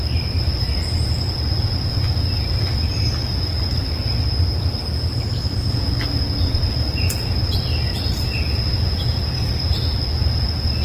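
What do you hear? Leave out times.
Steady high-pitched insect trill of summer crickets, with short bird chirps scattered through it and a low steady rumble underneath.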